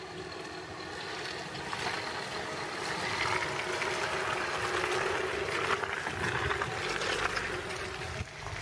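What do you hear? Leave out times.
A VAZ-2120 Nadezhda minivan's four-cylinder petrol engine and Forward Professional 139 mud tyres on a muddy dirt track.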